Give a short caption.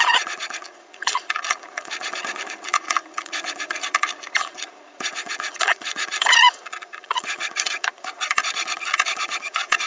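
Irregular sharp metallic clicks and knocks with scraping and rubbing in between, from adjusting the jaws of a four-jaw lathe chuck to centre a stainless steel bar.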